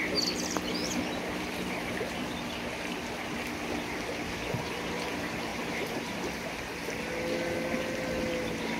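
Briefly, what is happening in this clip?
Small songbirds singing quick chirping phrases in four short bursts over the steady rushing of a stream.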